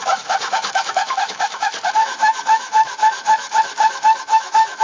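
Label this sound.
hand saw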